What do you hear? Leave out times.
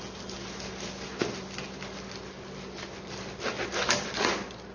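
Plastic bubble wrap crinkling and rustling as hands pull and tug at it.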